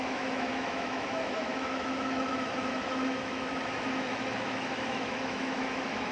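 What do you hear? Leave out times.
Hyundai Rotem–Toshiba electric light-rail train running into an elevated station, with a steady hum and the rumble of its wheels on the track.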